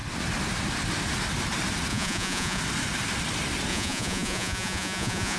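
Strong wind buffeting the microphone with a gusty low rumble, over rough sea surf breaking and washing against a rocky shore.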